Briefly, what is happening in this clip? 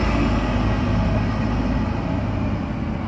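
A 2009 Orion VII Next Generation hybrid-electric city bus driving past.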